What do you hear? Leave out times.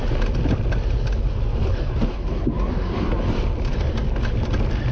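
Wind buffeting the action camera's microphone as a cyclocross bike rides fast over rough grass, a steady heavy rumble, with frequent knocks and rattles from the bike jolting over the bumpy ground.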